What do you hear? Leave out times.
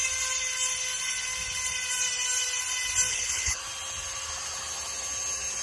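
Cordless rotary tool sharpening a chainsaw chain.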